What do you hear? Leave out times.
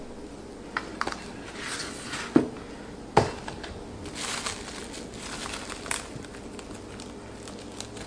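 Plastic cling wrap crinkling as it is peeled back and handled around a ceramic dish of frozen ice cream.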